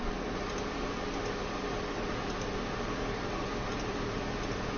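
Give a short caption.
Computer mouse clicking.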